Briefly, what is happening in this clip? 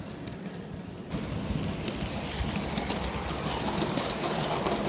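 G scale model train running on its track: a steady run of small wheel clicks over the rail joints with the drive motor's hum.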